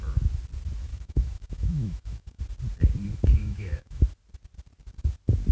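Low knocks and rumble from a handheld phone's microphone being moved about, with a man's voice making two brief murmured, hesitant sounds. The sound drops out in short gaps about two-thirds of the way through.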